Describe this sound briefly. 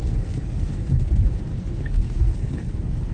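Low, steady rumble of tyres on a rain-soaked road and rain on the car, heard from inside the cabin of a Tesla.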